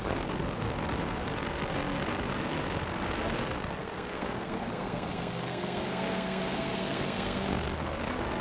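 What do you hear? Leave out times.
Motor of the flying camera platform running steadily at a near-constant pitch, mixed with wind rushing over the microphone.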